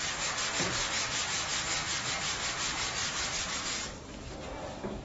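Fast back-and-forth rubbing, about seven even strokes a second, stopping a little before four seconds in.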